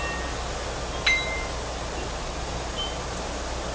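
Chimes ringing faintly now and then over a steady low hum. A light strike about a second in leaves a high note ringing briefly, and another short high note sounds near the end.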